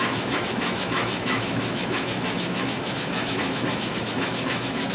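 Fine-tip fineliner pen scratching on paper in quick repeated strokes, several a second, as fur is hatched in with long strokes. The sound is faint.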